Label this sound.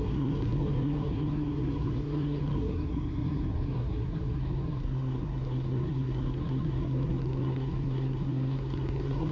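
motorcycle engine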